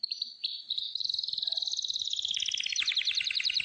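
Gloster canary singing: a few short high notes, then a long, fast trill of rapidly repeated notes that grows louder toward the end.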